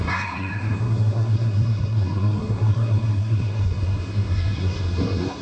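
A TNG (Tram Nouvelle Génération) low-floor tram passing close, with a steady low hum from its running gear and motors that drops away near the end as it goes by. A brief high ringing tone sounds about half a second in.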